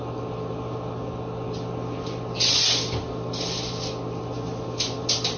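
Fingers handling a flesh tunnel at a stretched earlobe: soft rustling and a few small clicks near the end, with one short hissing rustle about three seconds in, over a steady low hum.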